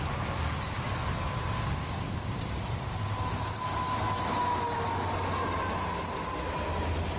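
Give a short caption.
Freight train rolling past close by: a steady rumble of wheels on rail with wavering wheel squeal from the autorack cars.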